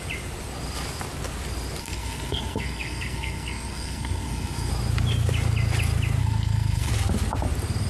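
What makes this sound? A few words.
insects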